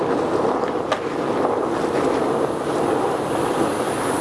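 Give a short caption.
Skateboard wheels rolling on wet asphalt, a steady rumble and hiss, with now and then a sharp clack of the board as tricks are popped and landed.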